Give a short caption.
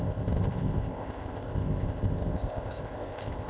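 Motorcycle engine running while riding slowly over a rough dirt road, with light rattles.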